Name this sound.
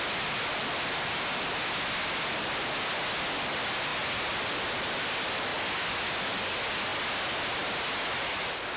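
wind noise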